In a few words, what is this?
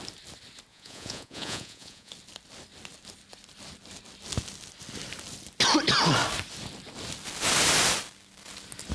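cough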